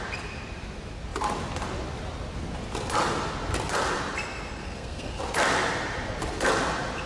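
Squash rally on a glass-walled court: the ball is struck by rackets and hits the walls with sharp thuds about once a second, echoing in a large hall.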